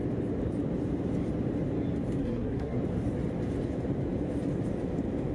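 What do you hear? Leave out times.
Steady cabin noise of an Airbus A320 descending on approach, heard from a window seat beside the engine: a deep, even rumble of engines and airflow.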